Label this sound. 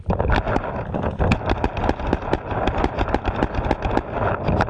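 paintball marker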